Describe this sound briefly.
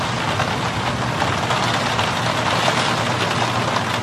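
Steady rain falling on a window.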